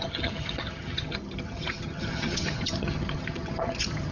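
A person biting into and chewing a block of agar-agar jelly, with soft wet mouth sounds and scattered small clicks.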